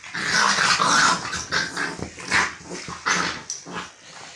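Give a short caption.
A Staffordshire bull terrier and a boxer puppy play-fighting, growling at each other in rough, irregular bouts with scuffling on a sofa cushion.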